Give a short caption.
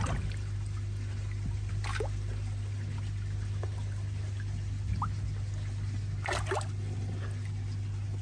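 Pond water trickling and splashing in a few short bursts as a lively koi moves in a shallow measuring bowl.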